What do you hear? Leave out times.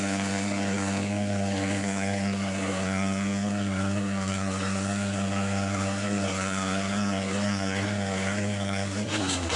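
Antique farm tractor engine running.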